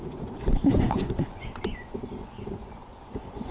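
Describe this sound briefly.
A puppy nosing and snuffling right at the camera.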